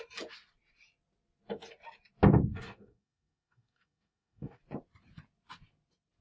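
Scattered footsteps and clothing rustles in a small room, with one heavier thump about two seconds in.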